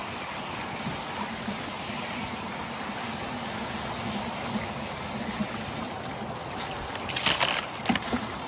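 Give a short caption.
Water pouring and running steadily through a hose-fed gold-separating rig and its discharge pipe.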